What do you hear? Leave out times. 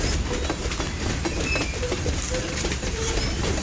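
Covered hopper cars of a freight train rolling past at a steady speed: a continuous rumble and clatter of steel wheels on the rails.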